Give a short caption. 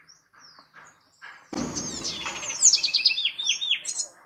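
House wren (Troglodytes aedon) singing: about four bursts of rapid trills and falling notes, with scattered short chirps between them. A low rushing noise sits under two of the songs.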